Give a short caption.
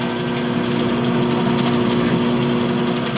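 Century 225-amp wire-feed (MIG) welder in use, its arc crackling steadily over a constant hum.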